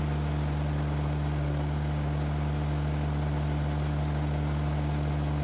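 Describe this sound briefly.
TimberKing 2020 bandsaw sawmill's engine running steadily at constant speed as the saw head travels back along the bed after a cut.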